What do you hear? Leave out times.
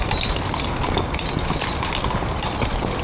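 Footsteps on a steep dirt trail covered in dry leaves and loose stones.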